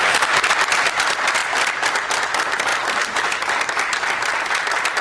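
A small group of students applauding, a steady run of hand clapping that eases slightly near the end.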